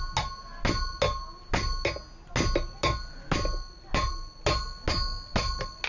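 A metal pipe striking the centre of a water pump's impeller again and again, about two blows a second, each with a short metallic ring, to drive the impeller down onto the motor shaft. The blows stop about five and a half seconds in.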